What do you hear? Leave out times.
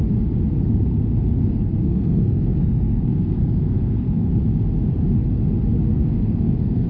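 Steady cabin noise inside a Boeing 737-800 on approach: the rumble of its CFM56-7B engines and airflow over the fuselage, heard from a window seat beside the wing.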